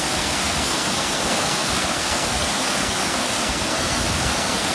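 Steady rush of whitewater from a river's standing wave churning through the rapid.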